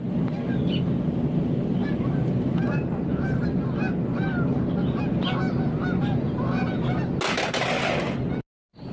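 A plastic VHS cassette is thrown down onto concrete and lands with a sudden, loud clatter about seven seconds in, sliding to a stop. Before that, birds call over and over above a steady low background rumble.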